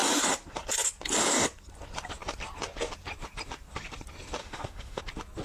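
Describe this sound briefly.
Close-miked eating.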